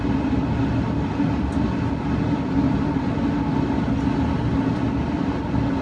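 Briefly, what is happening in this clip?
Steady hum of a pellet smoker's fan running, a low drone with a fainter higher tone over it.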